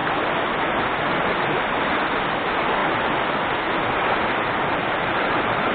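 Steady rush of a shallow, clear river running over gravel riffles.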